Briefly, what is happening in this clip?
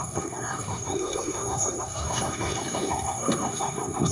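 Chickens clucking on and off, over a steady high-pitched whine.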